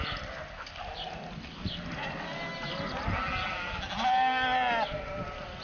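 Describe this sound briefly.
A large flock of dark-faced sheep bleating as it moves along. Scattered calls throughout.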